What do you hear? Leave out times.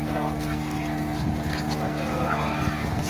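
Docked passenger ship's machinery running with a steady hum made of several fixed tones. Over it, a crowd of disembarking passengers chatters.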